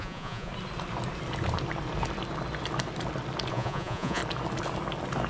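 Pot of stew peas simmering on the stove, the thick bean stew bubbling with a faint, steady patter of many small pops.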